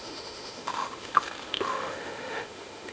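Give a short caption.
Fluid pouring from a jug through a plastic funnel into a port of a Honda CBR1000F cylinder head.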